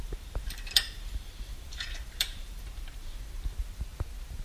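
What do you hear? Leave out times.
Handling noise from work on a disassembled piston pump: a few light metallic clinks and taps.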